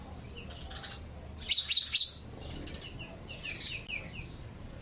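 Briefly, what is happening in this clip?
A small bird chirping over and over, short high notes in quick clusters.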